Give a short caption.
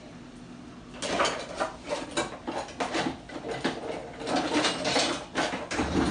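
Metal kitchen utensils clattering and clinking as a kitchen drawer is rummaged through.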